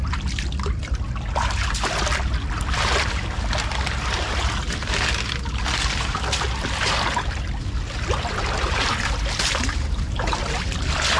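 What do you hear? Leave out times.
Water trickling and splashing over a steady low rumble.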